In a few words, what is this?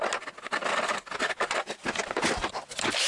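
angle grinder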